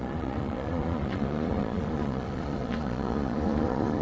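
Steady low engine rumble with a few faint ticks.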